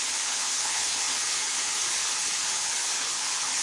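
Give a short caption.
Vertical metal-cutting band saw ripping a strip off a sheet of 16-gauge steel: a loud, steady, hissing screech of the blade in the metal.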